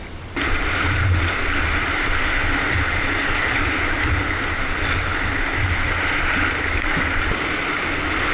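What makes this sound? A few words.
river rapids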